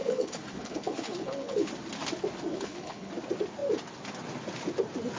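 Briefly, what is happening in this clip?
Pakistani high flyer pigeons cooing, with many short overlapping calls throughout.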